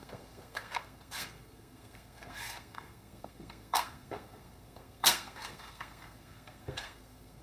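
Small objects handled at a side table: a scattered series of short clicks and scrapes, about seven in all, the loudest a little over four and a half seconds in.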